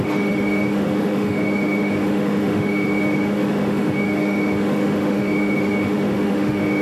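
Single-engine propeller airplane's piston engine and propeller droning steadily at low taxi power, heard from inside the cabin while the plane rolls on the ground. The drone cuts off abruptly near the end.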